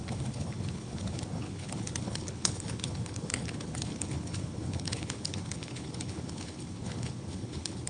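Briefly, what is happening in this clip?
Wood campfire burning.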